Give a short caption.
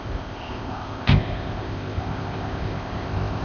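Masala-coated potato slices shallow-frying in oil in a kadhai, a steady sizzle.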